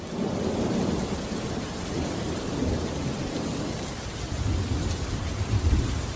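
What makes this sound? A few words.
thunderstorm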